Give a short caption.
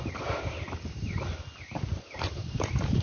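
Footsteps, a few irregular steps, mixed with knocks and rubbing from the handheld camera.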